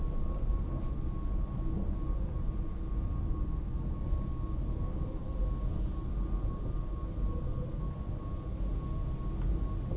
a huge moving staircase on the 4th floor of the building leading to the office level.
international city scapes - social ambiences and topographic field recordings